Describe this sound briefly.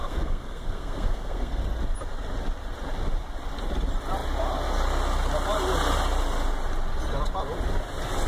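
Heavy rain and water running over a flooded street, a steady noisy rush with a low vehicle engine rumble underneath.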